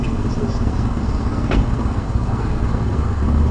Traffic on Avenida Las Torres after two years of recording during COVID-19 in phase 2 in León, Guanajuato. Mexico. In front of the Plaza Mayor shopping center.
I made this recording on june 9th, 2022, at 5:33 p.m.
I used a Tascam DR-05X with its built-in microphones and a Tascam WS-11 windshield.
Original Recording:
Type: Stereo
Esta grabación la hice el 9 de junio 2022 a las 17:33 horas.